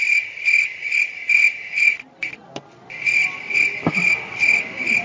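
Cricket chirping, loud and close, in an even pulsing trill of about three chirps a second that breaks off briefly about halfway through. It is a comic 'crickets' cue for a blank, awkward silence while the characters try to think of an idea.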